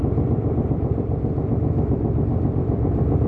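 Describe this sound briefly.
Boat engine running steadily with an even, low throb.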